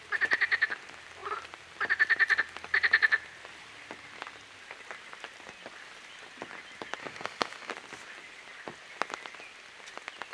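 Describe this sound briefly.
Frogs croaking by the water.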